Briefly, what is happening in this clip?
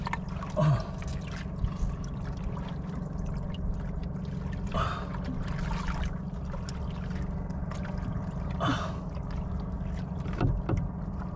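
Sharp splashes and knocks, about ten spread irregularly, from a freshly caught grouper being handled in the water-filled hull of a wooden fishing boat while the hook is worked free, over a steady low rumble.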